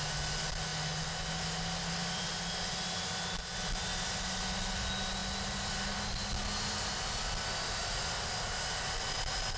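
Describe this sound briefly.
Rolls-Royce Spey turbofan engines of a Hawker Siddeley Nimrod MR2 running, heard close to an air intake: a loud, steady rush with a high whine.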